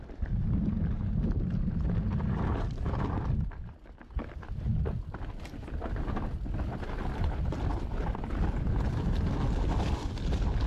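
Wind buffeting an action-camera microphone on a Commencal Meta TR 29 mountain bike riding down a rocky trail, with the tyres and the bike clattering over the rocks. The noise drops sharply for about a second some three and a half to four and a half seconds in, then comes back.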